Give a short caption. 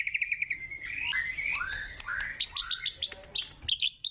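White-rumped shama singing.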